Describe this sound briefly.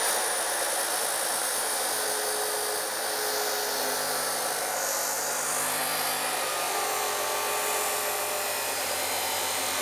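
DeWalt D28730 14-inch abrasive chop saw (2300 W motor) cutting through 5 mm-thick steel angle iron: a steady, loud grinding of the abrasive wheel on steel with a high motor whine.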